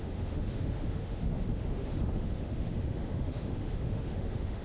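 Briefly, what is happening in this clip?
Belt-driven metal lathe running steadily, spinning a submersible pump's shaft and stacked impellers as they are machined.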